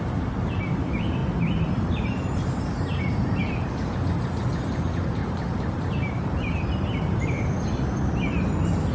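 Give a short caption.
Steady rushing noise of wind and water.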